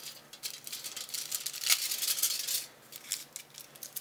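Aluminum foil crinkling and crackling in the hands as it is wrapped around a drinking straw and pinched, a run of irregular small crackles and clicks.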